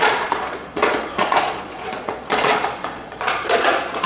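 Cloth towel wiping over a Lionel prewar standard-gauge metal box car: several short bursts of rubbing with brief pauses between, along with light knocks as the car is turned in the hands.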